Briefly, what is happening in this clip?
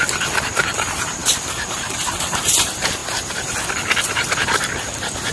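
American bully puppy panting rapidly and steadily.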